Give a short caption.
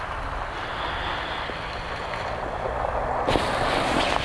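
Steady rushing background noise.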